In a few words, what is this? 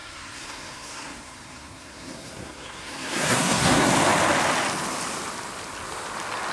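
ocean waves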